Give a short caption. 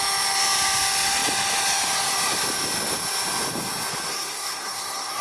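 Belt CP radio-controlled helicopter with a scale MD500 body in flight: its electric motor and drivetrain give a steady high whine of several held tones over the whir of the rotor blades.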